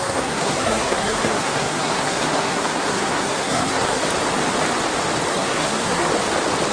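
Small mountain creek running over rocks: a steady rush of water with no breaks.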